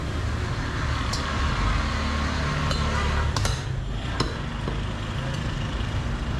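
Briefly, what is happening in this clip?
Butchers' cleavers chopping beef on wooden log chopping blocks: scattered sharp chops at irregular intervals over a steady low background rumble.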